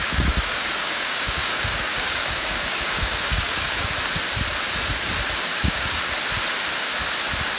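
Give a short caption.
Waterfall pouring down a rock face into a splash pool, a steady rushing hiss of falling water.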